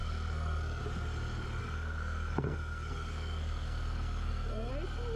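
Car engine idling steadily just after being started, with a newly fitted water pump, alongside a steady high-pitched whine.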